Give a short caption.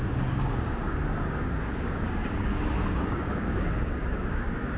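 City street traffic: a steady, loud rumble of passing vehicles.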